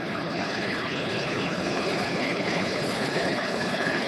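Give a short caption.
Mitsubishi F-2 fighter's single F110 turbofan running at taxi power: a steady jet rush with a high turbine whine.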